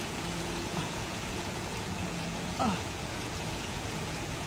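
Steady rush of shallow flowing floodwater and rain, with a few short chirping calls over it, the loudest about three seconds in.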